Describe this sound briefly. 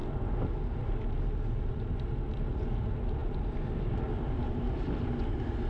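Wind buffeting the GoPro's microphone, with tyre rumble from a moving bicycle, as a steady low noise throughout.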